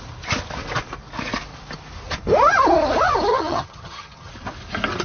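A drawn-out wordless voice sound whose pitch rises and falls twice, lasting about a second, amid short rustles and clicks of gear being handled.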